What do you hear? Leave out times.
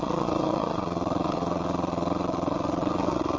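Yamaha WR250F dirt bike's single-cylinder four-stroke engine running under load on rough ground, its revs rising and falling constantly as the throttle is worked.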